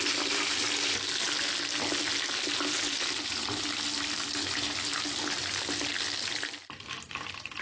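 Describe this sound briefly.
Steamed, marinated chicken deep-frying in hot oil, a loud steady sizzle.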